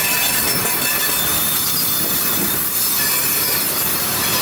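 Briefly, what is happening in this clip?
Railroad tank cars rolling slowly past at rail level: steady wheel-on-rail rumble with squealing from the wheels.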